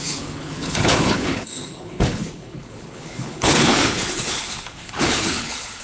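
The sliding interior doors of an ED4M electric train carriage being rolled open and shut, with a rushing slide several times and a couple of sharp knocks as a door hits its stop.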